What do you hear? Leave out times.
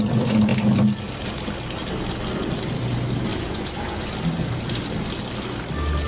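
Kitchen faucet running in a steady stream, the water splashing over a cat sitting beneath it.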